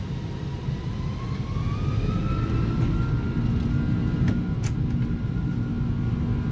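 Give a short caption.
Boeing 747-400's four Rolls-Royce RB211 turbofans heard inside the upper-deck cabin: a steady low rumble while taxiing.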